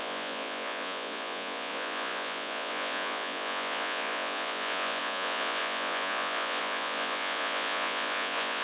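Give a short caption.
Heavy ocean surf breaking on the shore: a continuous rushing wash of foam and breakers that slowly builds in loudness.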